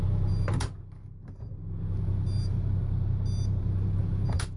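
Steady low mechanical hum with two sharp clicks about four seconds apart as the RV refrigerator door is opened and handled.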